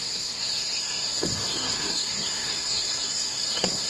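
Steady shrill chorus of insects in the reeds, with a run of short falling chirps through the middle and a faint even pulsing underneath.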